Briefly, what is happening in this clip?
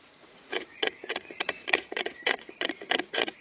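Victorinox Huntsman Swiss Army knife's bottle-opener hook scraping out the hollow of a wooden spoon bowl.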